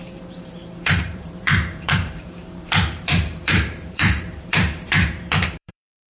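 Interlocking wooden deck tiles with plastic grid bases being set down and snapped together: about ten sharp clicks and knocks, roughly two a second, starting about half a second in.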